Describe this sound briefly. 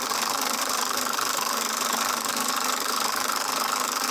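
Film projector running steadily, its mechanism giving a continuous, unchanging mechanical clatter.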